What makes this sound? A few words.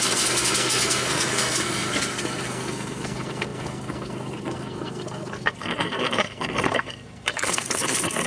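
water pump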